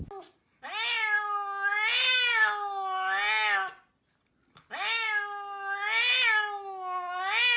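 A domestic cat gives two long, drawn-out meows a second apart, each wavering up and down in pitch several times.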